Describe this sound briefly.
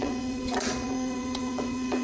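Roland BN-20 eco-solvent printer running its ink pump cycle to fill new ink lines and head dampers.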